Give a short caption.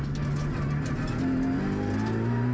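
Renault Clio Rally5's turbocharged 1.3-litre four-cylinder engine, heard from inside the cabin, running hard at high revs.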